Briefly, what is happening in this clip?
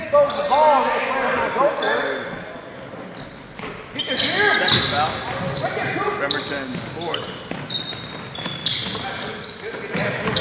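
A basketball dribbling on a hardwood gym floor during play, with players' and coaches' voices echoing around the hall.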